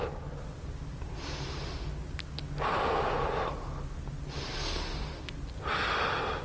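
A man's slow, faint breaths, about five soft rushes of air in and out a second or so apart, paced breathing while holding a stretch.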